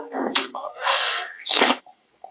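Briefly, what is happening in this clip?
A person eating by hand close to the microphone: wet chewing, lip-smacking and slurping, in several noisy bursts.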